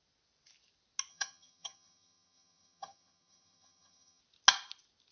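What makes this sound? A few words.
hand tool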